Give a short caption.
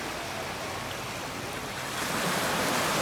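Surf washing in on the shoreline.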